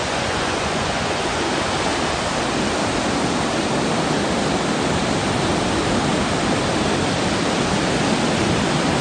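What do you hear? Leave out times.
Sea surf breaking and washing up a sandy beach: a steady, even rush of waves.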